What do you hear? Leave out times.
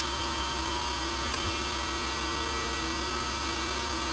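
Compressed air hissing from a blow gun in short blasts, blowing out a freshly degreased rifle barrel and liner.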